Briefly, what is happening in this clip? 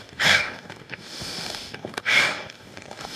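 A man's heavy, labored breathing.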